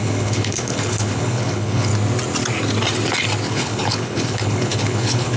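Scattered light clicks and taps, about eight in all, with faint scraping as thin wooden craft panels are handled, over a steady low hum.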